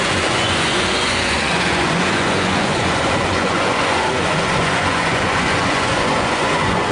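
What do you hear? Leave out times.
Motorcycle riding on a wet road: engine running under steady wind noise on the microphone and tyre and traffic noise.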